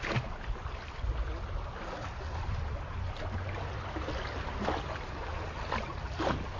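Running stream water with a steady rushing sound, and a few short sharp sounds: one just after the start and three between about four and a half and six seconds in.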